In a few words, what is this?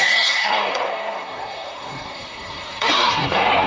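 pistol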